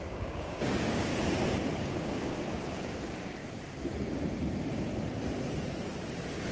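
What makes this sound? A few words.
ocean waves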